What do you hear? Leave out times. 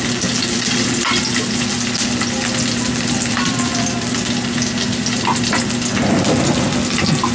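Garlic and sliced onion sizzling in hot oil in a metal wok, with a metal utensil scraping and clicking against the pan as they are stirred.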